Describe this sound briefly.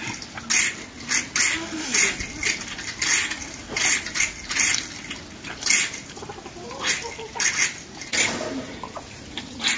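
Wet eating sounds made with the hands and mouth: rice squished and kneaded with the fingers, with smacking chewing.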